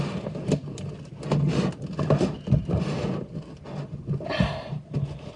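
Scissors slitting the packing tape along the seam of a cardboard box: scattered small scratches and clicks of the blade and tape, with a longer tearing rasp about four and a half seconds in.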